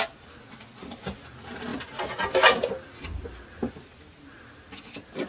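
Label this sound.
rooster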